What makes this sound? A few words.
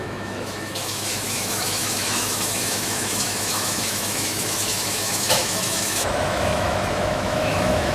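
water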